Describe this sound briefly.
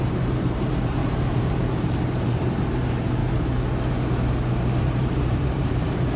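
Steady drone of a car on the move: a constant low engine hum over road noise, unchanging throughout.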